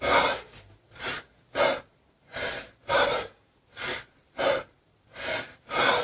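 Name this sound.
breathing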